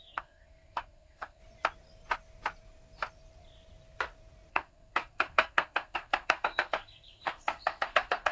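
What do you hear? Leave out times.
Chef's knife slicing a cucumber on a wooden cutting board.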